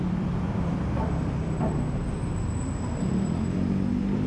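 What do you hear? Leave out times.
Road traffic on a busy city street: the engines of cars and buses drone steadily.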